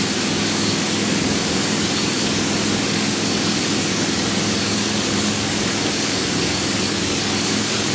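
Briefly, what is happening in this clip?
Cessna 172 single-engine piston propeller plane at full power in the climb after takeoff, a steady engine drone under heavy hiss, heard inside the cockpit.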